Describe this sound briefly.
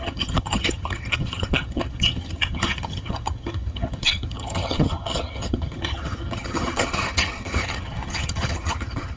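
Close-miked chewing and crunching of a mouthful of nasi padang eaten by hand, with irregular wet mouth clicks and smacks, and fingers squishing and mixing the rice on a banana leaf.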